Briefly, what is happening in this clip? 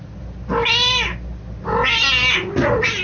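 Calico cat meowing several times.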